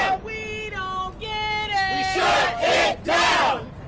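Protest crowd chanting slogans in call-and-response. One voice calls out a drawn-out line, then the crowd shouts back twice, loudly, near the end.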